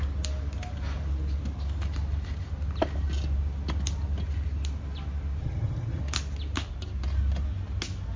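Scattered sharp clicks and light taps as halved banana blossoms are handled and laid into a large aluminium wok, over a steady low hum.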